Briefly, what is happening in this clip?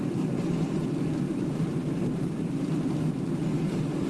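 Cabin noise of a Boeing 777-300ER taking off: its GE90 turbofans at takeoff power and the rushing air, heard as a loud, steady, deep rush that carries on unchanged through the takeoff roll and liftoff into the climb.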